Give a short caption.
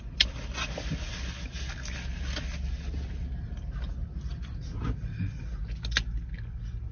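A person biting and chewing a sandwich, with small wet clicks and the paper wrapper crackling, over a low steady hum.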